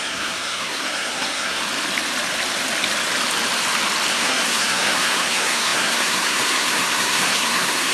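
Deep creek water running steadily, a continuous rushing that grows gradually louder.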